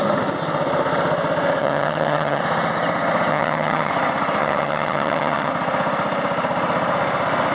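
A small boat's engine running steadily as the boat moves along the river, an even, fast putter with no change in speed.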